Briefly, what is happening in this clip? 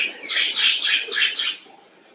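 Birds calling in the trees.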